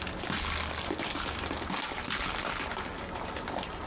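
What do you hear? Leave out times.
Car tyre rolling over and crushing small plastic candy containers: many sharp cracks and crunches over the low running of the car.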